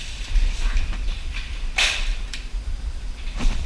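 Footsteps and gear rustling as a player moves through a doorway onto a gritty floor, under a steady low rumble of handling noise on the head-mounted camera, with one sharp click about two seconds in.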